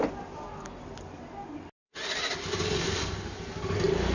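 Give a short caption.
A few light clicks.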